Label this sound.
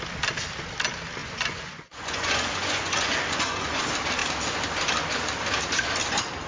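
stationary engine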